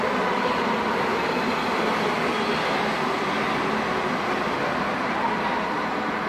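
Nuremberg U-Bahn metro train pulling into an underground station along the platform: a steady rumble of wheels on rail and running gear, with a faint whine that falls in pitch near the end as the train slows.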